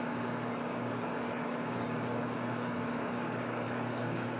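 Metal lathe running with the spindle and chuck turning: a steady hum with a constant low tone. No cut is being taken yet.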